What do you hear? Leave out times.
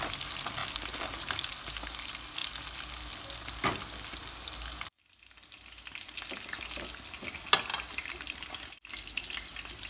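Breaded chicken pieces deep-frying in hot oil, sizzling steadily.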